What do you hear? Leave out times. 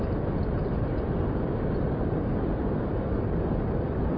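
Ocean surf from small waves breaking along a sandy beach, a steady low rush with no single crash standing out.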